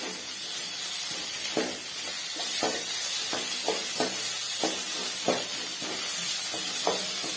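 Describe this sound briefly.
Sliced onions and curry leaves frying in oil in a metal kadai, with a perforated metal skimmer scraping and knocking against the pan as they are stirred.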